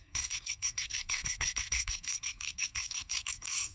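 A metal ball bearing rattling inside a hand-held dexterity puzzle's glass-covered steel cone as the puzzle is jiggled: rapid, irregular bright clicks, about seven or eight a second.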